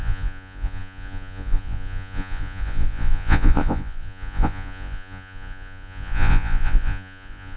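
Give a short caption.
Mountain bike riding fast down a dirt trail: continuous wind buffeting on the microphone over the rumble of the tyres.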